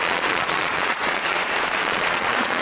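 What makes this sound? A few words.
audience applause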